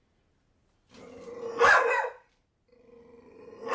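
Pit bull puppy growling and barking, two bouts about two seconds apart, each rising to a sharp loud bark. This is nervous barking at a ball it is scared of.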